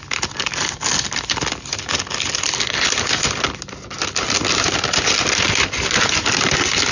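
Paper envelope crinkling and rustling in the hands as its round seal sticker is peeled off and the envelope is pulled open, a steady run of short crackles with a little paper tearing.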